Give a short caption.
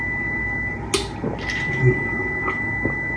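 A man gulping a drink from a glass jar, with soft swallowing clicks.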